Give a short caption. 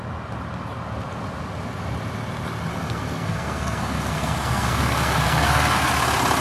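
A truck engine running, its hum and noise growing steadily louder as the vehicle and the microphone come close together.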